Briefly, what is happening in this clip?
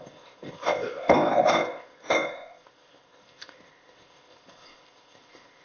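A glass mixing bowl knocking and clinking as bread dough is kneaded and pushed down in it by hand.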